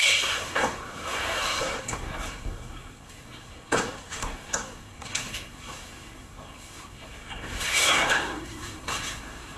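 Scattered clicks, knocks and light clatter of parts and tools being handled on a jet ski, the sharpest knock just after the start, with a brief pitched squeak about seven and a half seconds in.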